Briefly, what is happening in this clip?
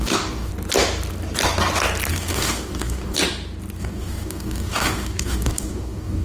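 Thick glossy slime with small beads mixed in, stretched, pressed and squeezed by hand: sticky crackling.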